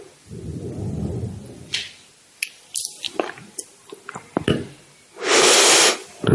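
A speaker's breathing and mouth noises close to the microphone during a pause: a soft breath, then several small lip and tongue clicks, then a fuller in-breath near the end before speaking resumes.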